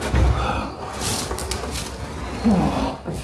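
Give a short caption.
Wooden beehive boxes knocking and thudding as a stack is carried and set down on a trailer.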